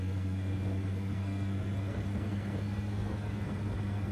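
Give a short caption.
Snowmobile engine running steadily at a low cruise, heard from the rider's seat.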